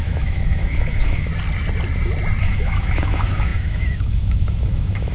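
Kayak on the water: wind rumbling on the microphone over small knocks and water sounds at the hull, with a faint steady high tone that fades about three and a half seconds in and a sharp click near the end.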